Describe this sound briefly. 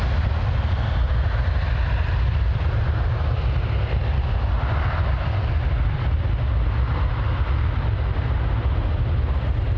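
Boeing 747-400 freighter's four jet engines at takeoff thrust: a loud, steady deep rumble with a rushing hiss over it.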